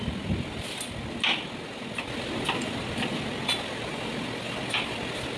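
Kitchen knife slicing tomatoes on a cutting board: a series of irregular taps as the blade hits the board, the loudest about one and a half seconds in, over a steady low background hum.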